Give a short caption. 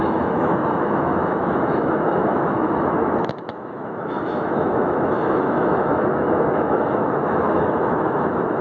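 Metro train running through a tunnel, heard from inside the car: a loud, steady rush of wheels on rails.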